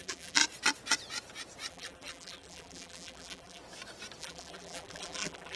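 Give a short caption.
Wooden ramrod worked down the barrel of a 12-gauge CVA Hawken muzzleloading shotgun to ram and seat the load.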